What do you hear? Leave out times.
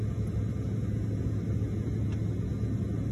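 Jet airliner cabin noise in flight, heard inside the cabin by the window: a steady low drone of engines and airflow, with a few faint steady higher tones, unchanging throughout.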